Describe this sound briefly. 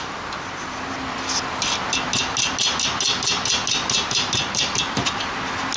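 Nut and bolt being threaded and turned by hand to fasten a 2N3055 TO-3 transistor to a finned metal heatsink. A few light metallic clicks come first.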